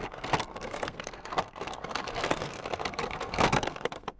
Sound effects > Objects / House appliances
ice cubes movement in tray5
cubes, ice, tray